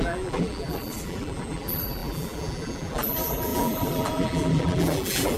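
Passenger coaches of an express train rolling slowly out of a station, heard from an open coach doorway: the wheels rumble on the rails, a steady wheel squeal rings out about three seconds in, and sharp clacks of the wheels follow near the end.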